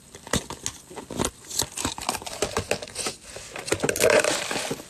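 Clear plastic cup lid being fitted onto a plastic cup and a plastic straw pushed through it: a run of sharp plastic clicks and crackles, with a louder crinkling scrape about four seconds in.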